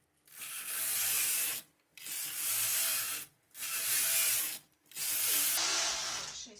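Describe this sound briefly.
Brother KH260 knitting machine carriage pushed back and forth across the needle bed, knitting row after row.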